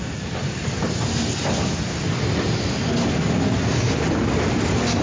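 GWR 'Dukedog' 4-4-0 steam locomotive No. 9017 running tender-first past with its carriages, wheels clicking over the rail joints and steam hissing, getting louder as it comes alongside.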